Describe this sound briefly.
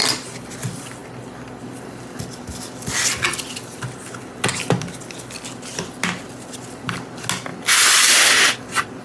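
Thin plastic pry pick scraping along the seam of an HP OMEN 16 laptop's bottom cover, with scattered sharp clicks as the cover's plastic clips pop loose.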